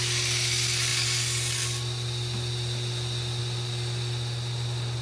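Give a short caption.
Flatbed glass grinder running, its wheel spinning with a steady low motor hum.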